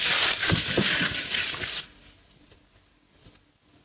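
Gift wrapping rustling and tearing as a present is opened by hand, with a few sharp crackles, lasting about two seconds.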